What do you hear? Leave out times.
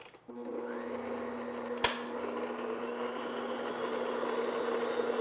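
A few clicks and knocks.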